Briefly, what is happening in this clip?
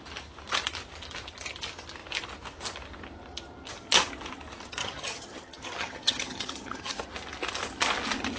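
Clear plastic packaging bag rustling and crinkling as it is cut open with a utility knife, with scattered sharp clicks and snaps, several of them louder than the rustle.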